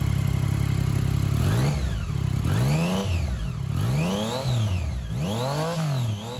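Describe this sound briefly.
Triumph Street Triple 660's three-cylinder engine through a Kelpi Alpha muffler and link pipe, idling and blipped on the throttle.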